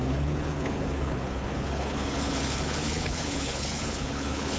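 Jeep engine running under load while driving a rough, muddy dirt trail, its pitch rising and falling with the throttle, heard from inside the cab over road and wind noise. A single sharp knock near the end.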